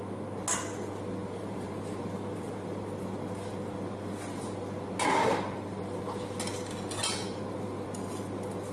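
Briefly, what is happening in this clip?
Kitchen utensils clicking and clinking against a stainless steel mixing bowl as seasonings go in.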